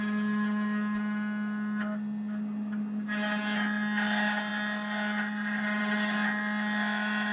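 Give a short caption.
Spindle of an N-Gravetek Y4S desktop CNC engraving machine running and milling a carved bust held on its rotary axis: a steady hum under a high whine of several steady tones, with cutting noise that swells and eases as the tool moves.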